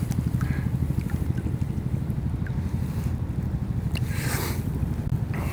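Low, fluttering wind rumble on the microphone over shallow river water, with a few faint light splashes.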